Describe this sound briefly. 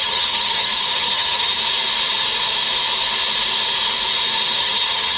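Handheld brazing torch burning with a steady hiss while it heats a copper pipe coupling for brazing.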